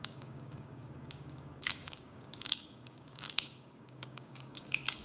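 Thin plastic shrink wrap crinkling and crackling in short sharp snaps as it is peeled and pulled off a roll of washi tape, the loudest crackles about one and a half to three and a half seconds in.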